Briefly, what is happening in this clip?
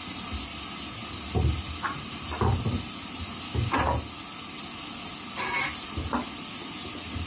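Large vertical band saw ripping a long wooden plank: a steady high hiss of the blade running through the wood, with scattered short knocks of timber against the saw table.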